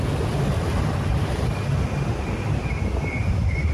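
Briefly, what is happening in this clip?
Steady rush of water from the river-rapids ride: waterfalls pouring onto rocks and churning water around the round raft, with a low rumble underneath.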